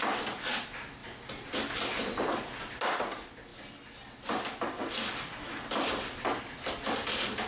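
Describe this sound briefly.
Chef's knife coarsely chopping a yellow onion on a plastic cutting board.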